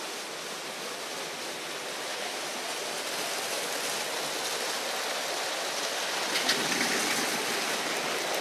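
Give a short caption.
Battery-powered Lego trains running on plastic Lego track: a steady whirring, rattling noise of motors and wheels that grows louder a few times as a train passes close, with a few small clicks.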